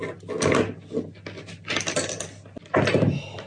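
Handling noises on a wooden desk: short scrapes, rustles and light taps as multimeter test leads are held to a small battery's contacts.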